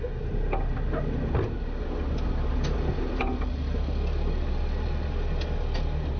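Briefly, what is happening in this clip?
Heavy tow truck's diesel engine running steadily, with sharp knocks and clanks of loose metal gear now and then.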